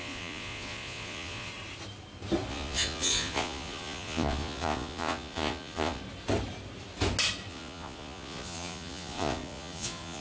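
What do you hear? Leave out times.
Meat cleaver chopping on a plastic cutting board.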